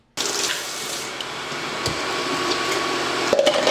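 Kitchen faucet running steadily, with water splashing over a frozen food package held under the stream in the sink.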